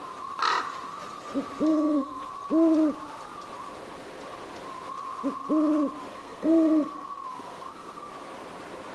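An owl hooting: two calls about four seconds apart, each a short note followed by two longer, even hoots. A steady high hum runs beneath, with a single sharp click about half a second in.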